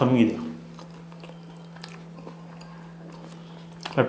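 A man's voice for a moment, then a quiet room with a steady low hum and a few faint clicks.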